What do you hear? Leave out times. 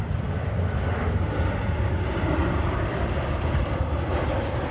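Boeing 737-800's CFM56 jet engines on final approach.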